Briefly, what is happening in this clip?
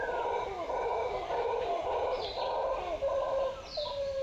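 Howler monkeys howling.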